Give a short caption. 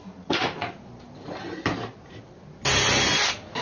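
Electric drill run in about six short bursts, its whine sliding up and down in pitch as the load on it changes.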